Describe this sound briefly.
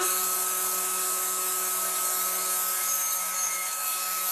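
Grizzly G0623X sliding table saw running at full speed with a steady whine.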